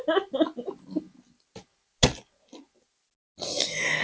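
A woman laughing, the laugh breaking into short pulses and fading out over the first second or so. About two seconds in there is a single sharp knock, and near the end a brief rustle as a cardboard box is handled.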